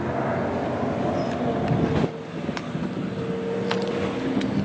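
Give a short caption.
Road traffic: car engines running and passing, with a few brief clicks over the steady noise.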